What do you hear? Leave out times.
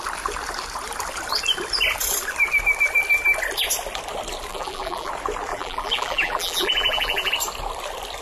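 Birds chirping.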